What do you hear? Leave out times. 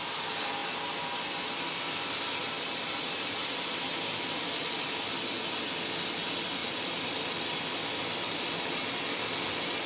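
Band sawmill blade running steadily through a large, burl-covered jackfruit log: continuous sawing noise over the machine's steady hum.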